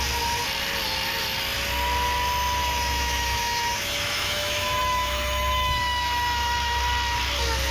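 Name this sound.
angle grinder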